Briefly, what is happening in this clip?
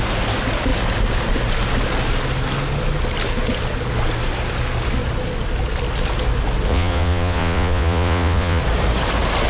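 Small sea waves washing and lapping against granite boulders at the water's edge, with wind rumbling on the microphone.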